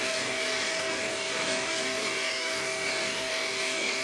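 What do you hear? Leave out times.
A small electric power tool running steadily, its motor hum under a scratchy rubbing noise.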